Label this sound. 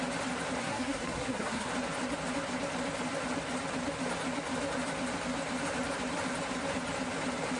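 diesel locomotive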